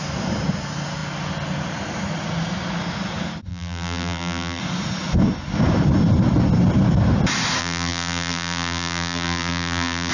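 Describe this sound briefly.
Jet dragster's turbine engine running very loud.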